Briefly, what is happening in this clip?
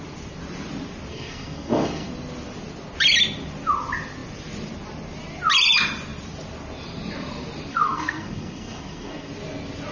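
Lutino cockatiels calling.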